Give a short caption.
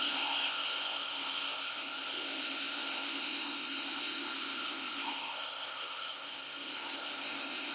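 Double-blade sliding-table sawmill running loud, its circular blades ripping a timber beam that is fed through by hand: a steady high whine over loud sawing noise.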